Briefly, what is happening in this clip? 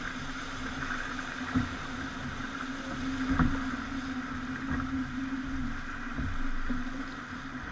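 A Pogo 30 sailing yacht under way at sea: a steady hum and scattered low thumps.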